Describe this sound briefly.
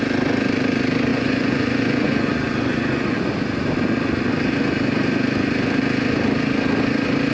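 Dirt bike engine running steadily while the motorcycle is ridden along a dirt road at a constant pace, the engine note holding even throughout.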